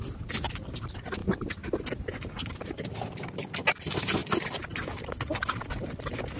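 Close-up eating sounds of steamed momos being chewed: wet chewing and lip smacking with many quick mouth clicks. About three and a half seconds in, thick chili sauce is tipped out of a bowl and splats onto a foil-covered table.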